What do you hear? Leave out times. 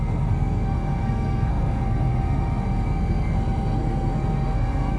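Fisheries-patrol helicopter in flight, heard from inside the cabin: a loud, steady drone of rotor and engines with several constant whining tones above it.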